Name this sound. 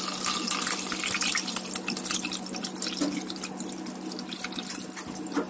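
pouring liquid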